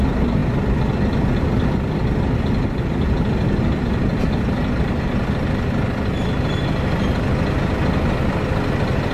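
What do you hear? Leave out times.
Interior noise of a Kashima Rinkai Railway 6000 series diesel railcar: a steady rumble of the diesel engine and the wheels on the rails as the car runs into a station and slows to a stop.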